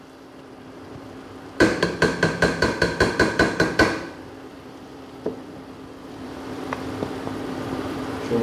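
Rapid tapping on the rim of a metal cooking pot, about a dozen sharp ringing knocks some six a second for two seconds, knocking ground dried shrimp into the pot. Then the faint sizzle of laksa paste frying, over a steady low hum.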